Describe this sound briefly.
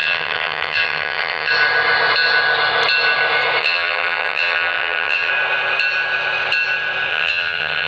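HO scale model freight train, a diesel locomotive hauling boxcars, rolling past.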